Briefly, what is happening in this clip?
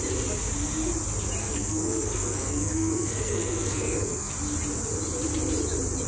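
Steady high-pitched insect chorus, with low wavering calls underneath and a constant low rumble.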